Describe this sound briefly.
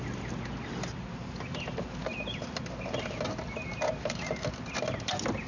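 Plastic wiring-harness connectors clicking and rattling as they are wiggled and pulled off the back of a car radio receiver.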